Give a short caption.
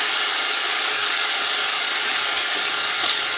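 Loud, steady mechanical running noise, like a motor or machine, cutting in sharply after silence.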